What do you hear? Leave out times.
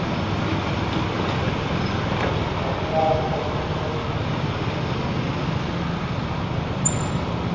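Motorcycle riding through city traffic: a steady engine hum with road and wind noise.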